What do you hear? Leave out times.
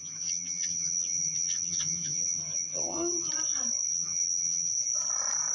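Crickets trilling steadily in one high, continuous tone. Faint short clicks run through it, from a cat crunching dry kibble.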